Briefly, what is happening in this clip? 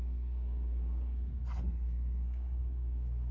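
A steady low mechanical rumble with a few faint steady hum tones, like a motor or engine running.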